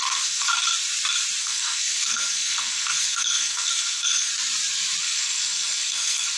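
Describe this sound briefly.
Chopped onions sizzling in hot olive oil in a frying pan.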